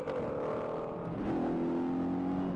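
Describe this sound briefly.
Ford Mustang GT's naturally aspirated V8 revving hard, its pitch climbing under acceleration and falling off again several times as the car is driven fast through bends.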